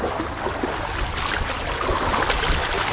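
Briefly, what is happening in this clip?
Shallow stream of muddy water running and trickling over rocks, a steady rushing hiss.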